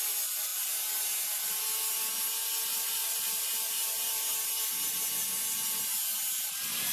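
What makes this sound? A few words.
angle grinder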